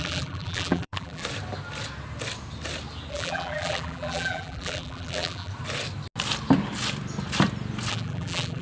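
Green cabbage being shredded with a hand-held blade, a rapid crisp scraping stroke about three times a second, with a couple of louder knocks near the end. A rooster crows in the background midway.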